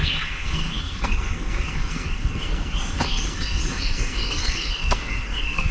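Wild birds singing and chirping outdoors in a steady chain of short calls, with a quick series of rising notes in the middle and one longer drawn-out call near the end. A faint sharp click comes every couple of seconds, over a low steady rumble.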